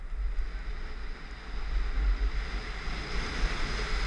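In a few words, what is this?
skiing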